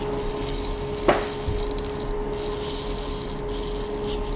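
Steel BBs trickling from a Daisy BB container into a small wooden clock counterweight box, a faint, steady fine rattling hiss with one sharper click about a second in.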